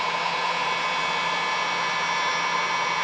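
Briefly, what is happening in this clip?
Handheld electric heat gun blowing steadily, a constant whir with a whine in it.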